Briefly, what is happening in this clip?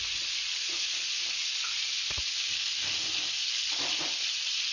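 Melted butter sizzling steadily in a small skillet on a gas burner as lemon juice drips into it through a wire strainer.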